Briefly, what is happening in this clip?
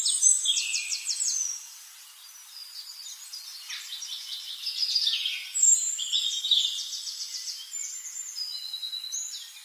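Songbirds singing.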